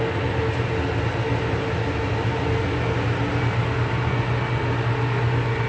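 Electrak 1 duct-cleaning vacuum collector running steadily: a loud hum with a steady whine over rushing air. It is pulling strong negative pressure on ductwork whose branch dampers are closed.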